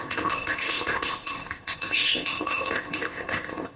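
Metal spoon stirring a dressing in a glass bowl, clinking against the glass several times a second, each clink with a short ringing tone. The clinks stop briefly near the end.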